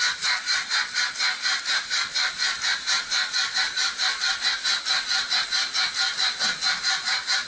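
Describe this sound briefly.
Sound decoder of a Märklin HO T 18 model steam locomotive playing steady rhythmic steam chuffs through its small onboard speaker as the train moves off.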